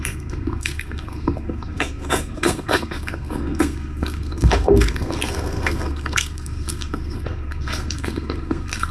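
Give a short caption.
Close-miked eating sounds: wet chewing, smacking and sticky mouth clicks while eating braised pork hock.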